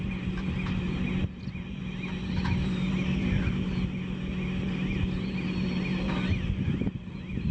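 Heavy machinery running with a steady engine drone and a constant low hum, from the diesel power units of a Cometto box girder transporter and the launching gantry as a concrete box girder is moved into place.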